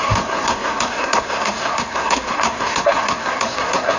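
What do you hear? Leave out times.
Aiwa VHS video recorder in play.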